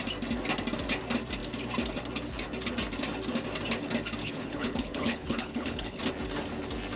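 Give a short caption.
Commercial dough mixer running steadily, its motor humming with a dense rapid rattle as it kneads bun dough in the steel bowl.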